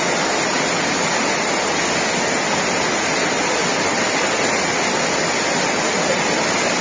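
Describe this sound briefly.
Steady rush of a shallow, fast river running over rocks in rapids.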